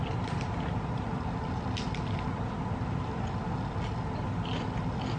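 Someone eating salad with a metal fork: a few faint clicks of the fork against the plate and chewing, over a steady low hum.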